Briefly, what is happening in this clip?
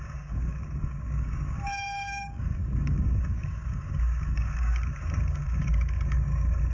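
Fat bike rolling along a packed snow trail, heard as a steady low rumble of the tire and frame through the bike-mounted action camera.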